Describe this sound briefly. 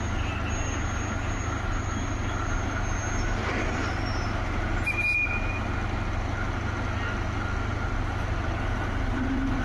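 Diesel shunting locomotive running with a steady low rumble as it moves slowly across the yard.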